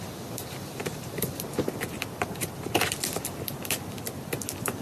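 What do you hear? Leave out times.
Packing material being pulled off a new leather handbag: plastic wrap and tissue paper crinkling and tearing in short, scattered rustles, mixed with sharp little clicks and taps.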